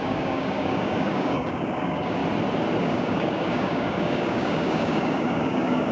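Sydney Trains Waratah double-deck electric train arriving at an underground platform, with a steady, loud rumble of its wheels and motors.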